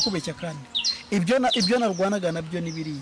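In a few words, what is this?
bird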